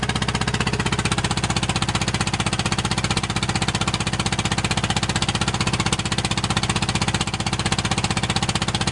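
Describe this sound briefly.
A boat's engine running steadily, heard from on board, with a steady low drone.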